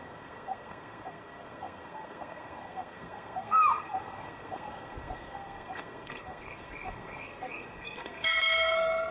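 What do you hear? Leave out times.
Birds calling in the scrub.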